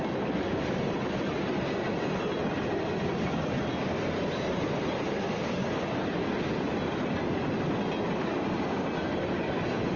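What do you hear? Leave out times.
Freight train of tank cars, covered hoppers and boxcars rolling past, its wheels running steadily on the rails.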